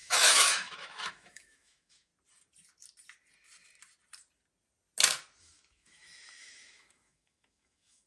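Paper towel rustling and crumpling in the hands, with small handling ticks, and one sharp knock about four and a half seconds in.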